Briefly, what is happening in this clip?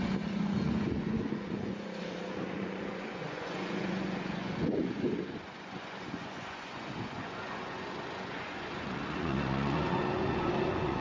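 Airbus A330neo airliner's Rolls-Royce Trent 7000 jet engines at takeoff power through the takeoff roll and climb-out: a steady rumble with a droning whine.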